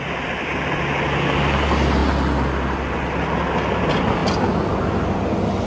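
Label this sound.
military vehicle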